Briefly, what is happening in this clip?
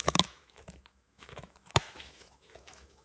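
Close-miked crunching and chewing: a hard, flaky slab is bitten into and chewed, with many sharp crackles in quick irregular succession.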